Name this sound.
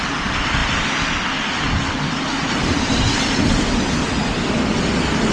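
ambient noise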